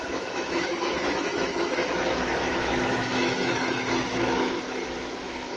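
Chaoba 2800 hand-held hair dryer running steadily on its normal-speed, cool-air setting: a steady rush of air over a low motor hum, blowing through hair.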